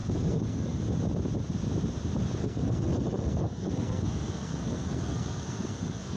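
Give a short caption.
Rough sea surf breaking and washing up a sandy beach, with wind buffeting the microphone.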